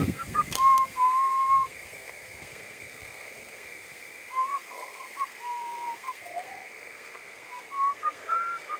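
A person whistling a tune in clear, held notes, climbing in pitch near the end, with a knock of handling noise about half a second in.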